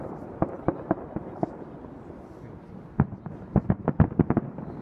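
Fireworks shells bursting in the sky: a quick run of sharp bangs in the first second and a half, a short lull, then a denser volley of bangs from about three seconds in.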